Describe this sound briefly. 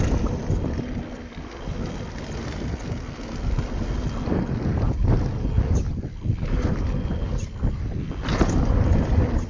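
Wind rushing over the microphone and tyre-on-dirt rumble from a mountain bike descending a singletrack trail. Short knocks and rattles come through throughout as the bike hits bumps, and the loudness rises and falls with speed.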